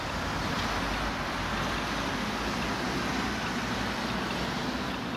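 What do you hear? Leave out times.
Steady traffic noise.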